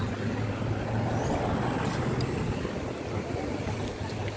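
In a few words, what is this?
wind noise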